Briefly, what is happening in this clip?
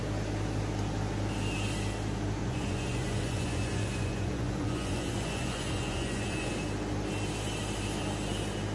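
Mobile crane's engine running steadily under load while it lifts a 15-ton steel A-frame.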